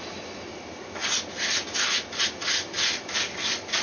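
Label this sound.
brush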